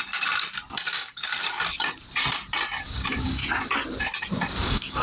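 Metal clinks and rattles of a portable satellite dish tripod being handled and adjusted, its legs and centre pole knocking as they are set in position: a run of sharp clicks and knocks.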